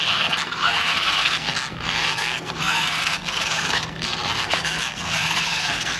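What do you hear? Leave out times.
Electric drive motors and gearbox of a Maisto RC rock crawler whining in stop-start bursts as it crawls over rocks.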